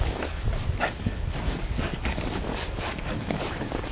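An Alaskan Malamute playing in fresh snow right at the microphone: irregular crunching and scuffing of snow. There are heavier low bumps near the start.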